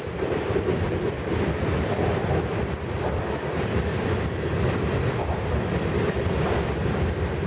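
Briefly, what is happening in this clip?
Freight train of tank cars rolling past close by: a loud, steady rumble of steel wheels on rail with clattering over the rail joints.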